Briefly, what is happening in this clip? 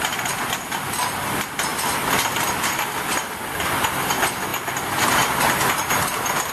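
Bottle washing machine with a rotary bottle feeder running: glass bottles continually clinking and rattling against each other and the guide rails as the turntable crowds them along, over a steady low machine hum.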